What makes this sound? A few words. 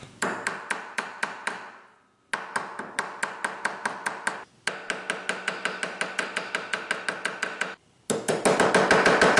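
hammer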